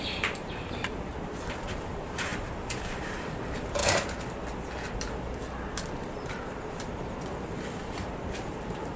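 Wood fire crackling under a cast-iron tawa in a clay firewood stove, with irregular sharp snaps over a low steady rumble and one louder crack about four seconds in.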